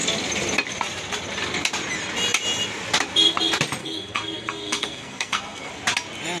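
Meat cleaver chopping beef on a wooden log chopping block: a quick, irregular series of sharp chops, roughly a dozen, with voices in the background.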